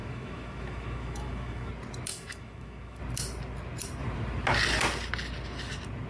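Metal scissors snipping yarn and being handled on a tabletop: about five sharp clicks over a few seconds, the loudest near the end, with a brief rustle of the cardboard being moved.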